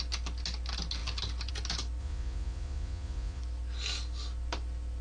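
Typing on a computer keyboard: a quick run of keystrokes for about two seconds. Near the end come a short soft noise and then one single click.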